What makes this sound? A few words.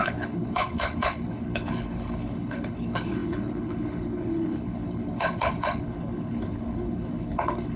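cooking utensil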